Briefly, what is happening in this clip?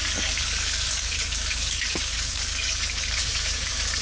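Chilli frying in a pan: a steady sizzle with fine crackling.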